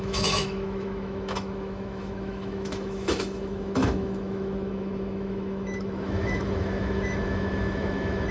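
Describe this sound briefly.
Steady hum of a Sharp convection microwave oven's fan running, with several sharp metallic knocks and clanks as a perforated metal baguette pan is lifted out and set down on a stone counter.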